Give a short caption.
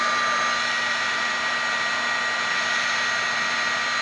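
Electric heat gun (paint stripper gun) running steadily: a hiss of blown air with a steady high whine. It is heating a circuit board to melt the solder so the components drop off.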